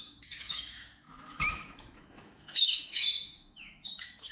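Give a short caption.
Peach-faced lovebirds chirping and squawking: short, high-pitched calls in quick runs.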